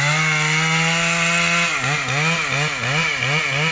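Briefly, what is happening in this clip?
Two-stroke chainsaw cutting wood, its engine revving up and dropping back again and again.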